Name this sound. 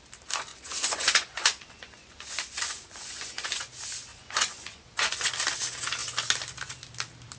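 paper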